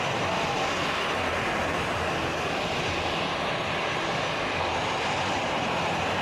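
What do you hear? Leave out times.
Airbus A320-233's IAE V2500 turbofan engines running steadily at low taxi thrust as the airliner rolls slowly.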